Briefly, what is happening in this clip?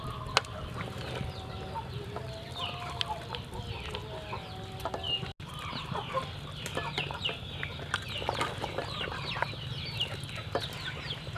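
Chickens clucking on and off, with many short high cheeps throughout.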